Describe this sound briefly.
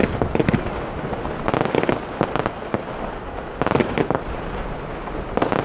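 Fireworks display: ground fountains and small aerial shells giving many sharp pops and bangs, irregular and often in quick clusters, over a steady hiss.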